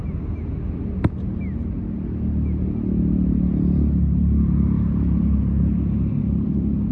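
A large Buddhist mokugyo striker brought down on paving stones: one sharp knock about a second in. Behind it runs a steady traffic rumble that swells about two and a half seconds in.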